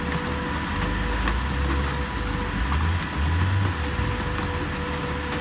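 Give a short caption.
Hydraulic car crusher pressing its lid down onto a car body, the power unit running with a steady hum over a heavy rumble, and metal crackling and crunching as the car is flattened.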